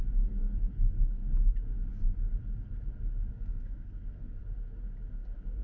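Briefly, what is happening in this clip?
Car driving, with a loud low road and engine rumble.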